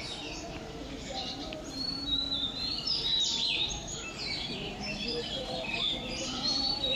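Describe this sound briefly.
Small birds chirping and calling.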